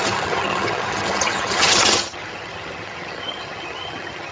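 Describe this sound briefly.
Rustling and crackling of leaves and twigs, with footsteps and a few sharp snaps, as a person pushes through dense bushes.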